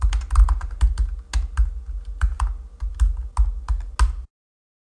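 Keystrokes on a computer keyboard, about four a second, typing out a terminal command; the sound cuts off suddenly to dead silence about four and a half seconds in.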